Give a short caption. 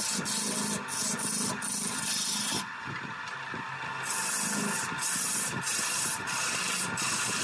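Turning tool cutting a large wooden blank spinning on a wood lathe: a steady scraping hiss of the cut, dotted with many small ticks.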